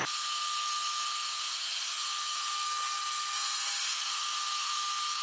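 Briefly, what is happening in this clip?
Metal lathe turning down steel bar stock with a carbide insert: a loud, steady cutting noise with a high whine, the chips breaking into short pieces rather than a long springy string.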